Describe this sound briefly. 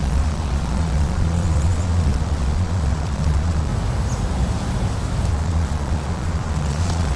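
Steady low rumble of air as a smouldering broom-sedge tinder bundle is blown on to bring it to flame.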